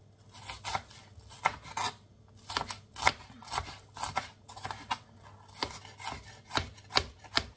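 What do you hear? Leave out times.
Kitchen knife finely chopping onion on a cutting board: irregular runs of quick knife strikes, with some longer scraping strokes between them.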